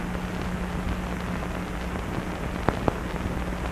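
Steady hiss and low hum of an old film soundtrack, with two faint clicks a fraction of a second apart about three seconds in.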